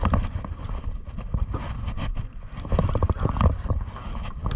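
Wind rumbling on the microphone and water noise around a small boat at sea, with many irregular sharp clicks and knocks throughout.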